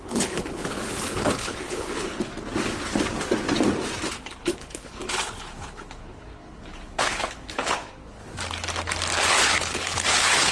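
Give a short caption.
Unboxing a front spoiler lip: cardboard flaps and packing rustling and scraping, with scattered knocks as the long lip is lifted out of its box.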